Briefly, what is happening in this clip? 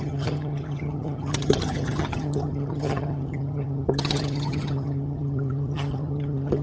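Small lake waves lapping and trickling against the rocks at the foot of a stone shore wall, with scattered small splashes and clicks, over a steady low hum.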